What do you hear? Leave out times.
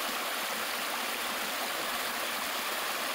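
Small woodland creek running over rocks in little cascades.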